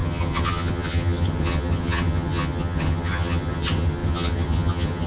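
A person biting and chewing a raw carrot: irregular crisp crunches, several a second.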